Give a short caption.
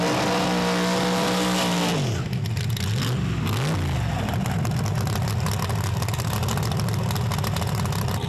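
Drag-race truck engines.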